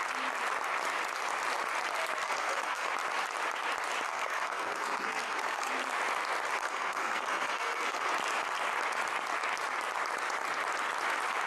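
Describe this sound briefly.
Audience applauding: dense, steady clapping with a few faint voices among it.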